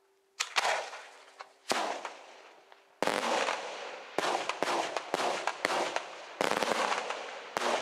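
Daytime aerial fireworks shells bursting: after about a second of quiet, a run of loud sharp bangs, some single and some in quick clusters of cracks as the shells scatter small report charges, each followed by a rolling echo.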